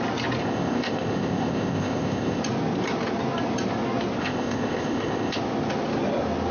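Irregular small plastic clicks and taps as loose white plastic drive gears are handled and pressed back onto their posts in an HP Photosmart C5180 printer's chassis. The sharpest click comes about a second in, over a steady low hum.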